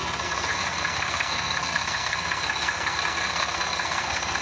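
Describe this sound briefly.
Diesel engine of a 2009 Mack GU713 Granite dump/plow truck running steadily at idle, with a steady high whine over it.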